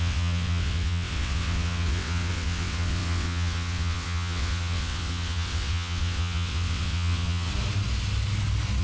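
Steady hiss with a low hum underneath: constant background noise of an industrial workshop.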